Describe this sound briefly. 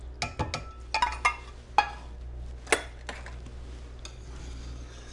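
Canned clams and their juice poured from a metal tin into a pot of chowder.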